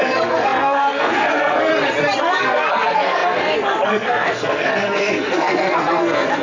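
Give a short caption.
Many people chatting at once: steady overlapping voices of a gathered group, with no single voice standing out.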